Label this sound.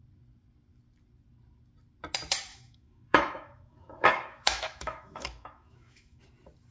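ladle and pot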